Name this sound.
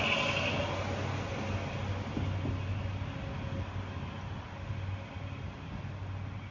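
diesel railcar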